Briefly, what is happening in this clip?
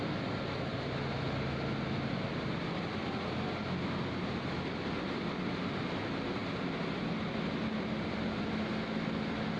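Steady industrial machinery noise from a running rotary-drum carbonization furnace plant.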